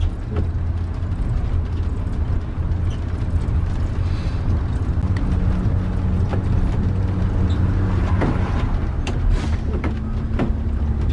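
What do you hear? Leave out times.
Engine of an old converted bus running steadily on the move, heard from inside the cab as a loud low hum.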